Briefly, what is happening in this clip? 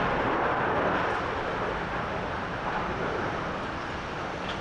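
Boeing 787-9 airliner's jet engines running as it rolls down the runway after landing.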